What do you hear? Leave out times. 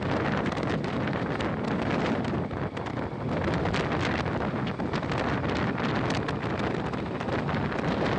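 Wind buffeting the microphone of a vehicle moving at road speed, a loud, steady rushing over the rumble of road noise.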